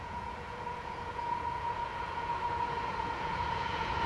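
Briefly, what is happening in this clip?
Freight train locomotives approaching, their sound building.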